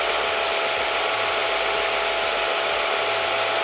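SIP 01943 combined 6 x 10 inch belt and disc sander, with its 1 hp motor, running unloaded: a steady noise from the motor and the moving belt with a steady whine over it.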